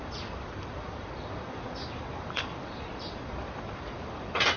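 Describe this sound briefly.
Bonsai scissors snipping through cypress roots.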